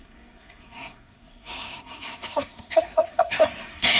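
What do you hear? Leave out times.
A person laughing: first a high, wheezy giggle in quick pulses.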